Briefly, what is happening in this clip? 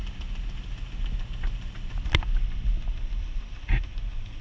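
Outrigger boat's engine running steadily with a low hum, with wind noise on the microphone.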